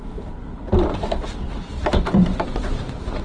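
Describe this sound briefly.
Electric sewing machine stitching steadily at speed.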